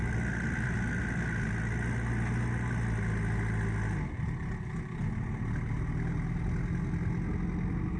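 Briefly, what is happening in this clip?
JCB 3DX backhoe loader's diesel engine running continuously as the machine digs into a soil pile and lifts its front loader bucket.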